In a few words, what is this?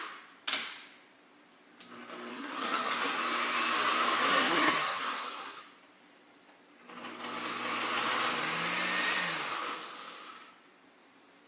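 blender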